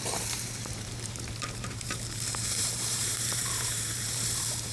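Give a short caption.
Sockeye salmon fillets sizzling steadily on a wire grill over campfire embers, with a few sharp clicks scattered through.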